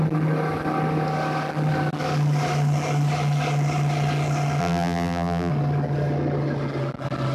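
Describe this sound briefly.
Motorboat engine running steadily at cruising speed.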